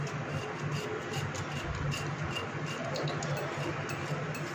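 Hot oil in a kadhai crackling faintly, with scattered small irregular pops and ticks as dried fenugreek is sprinkled in.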